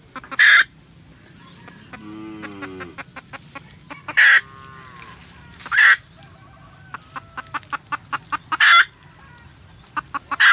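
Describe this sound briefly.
Red junglefowl hen cackling to call the rooster: runs of quick soft clucks, each ending in a loud, sharp cackle note.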